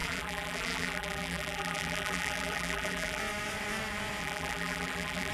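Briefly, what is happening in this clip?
DJI Phantom 2 quadcopter's electric motors and propellers buzzing steadily while it hovers, heard close up from the camera mounted on the drone.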